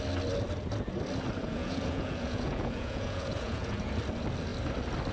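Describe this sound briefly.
Jet boat running under power through shallow river riffles: a steady engine drone whose pitch wavers a little up and down as the throttle changes, over the rush of water churning around the hull.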